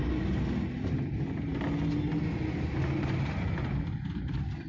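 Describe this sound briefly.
Local bus engine running steadily as the bus drives along, with road noise, heard from inside the bus.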